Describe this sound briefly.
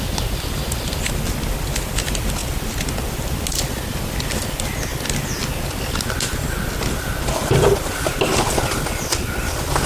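Scattered light clicks and handling noise as a clevis pin and hitch pin are fitted to secure the auger bit to a power earth auger, over a steady low background rumble.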